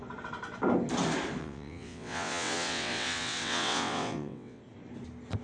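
Manual sheet metal brake working a 20-gauge sheet: a heavy metal clunk about half a second in, then a long loud scraping rush as the sheet metal slides against the brake, and a sharp clank near the end.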